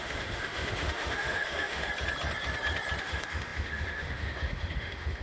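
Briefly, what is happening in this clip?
A 2011 Toyota Tundra's 5.7-litre V8 idling steadily, with a steady high whine over the engine sound.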